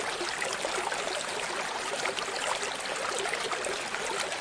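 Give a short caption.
Steady rush and trickle of flowing river water, unbroken and even throughout.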